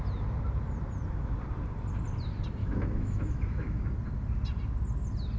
Norra Vånga - Norra Vånga village
Field recording of the village Norra Vånga on a sunny spring day. Recorded with Zoom H5 using custom made binuaral microphones. Sounds best with headphones.
Kvänum, Sweden, 3 March